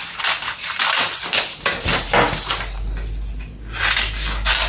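Scissors cutting into folded paper, a string of irregular snips mixed with the crinkle and rustle of the sheet being turned and handled.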